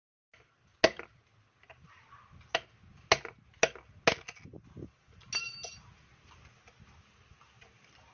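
Sharp metal-on-metal strikes, about six in irregular succession, then two lighter clinks that ring. A steel tool is tapping the new steering-head bearing down onto the motorcycle's steering stem.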